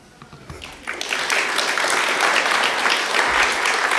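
Audience applauding, starting about a second in after a near-quiet moment and running on steadily.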